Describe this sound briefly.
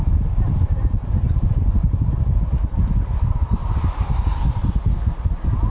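Steady low rumble of a bus's engine and tyres heard inside the passenger cabin while driving.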